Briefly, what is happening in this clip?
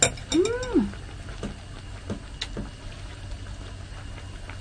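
Eating sounds: chopsticks clicking a few times against a small metal bowl.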